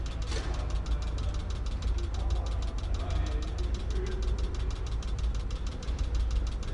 berlin: sanderstraße - the city, the country & me: broken lamp
flickering light of a broken lamp
the city, the country & me: february 27, 2014
Berlin, Germany, 27 February 2014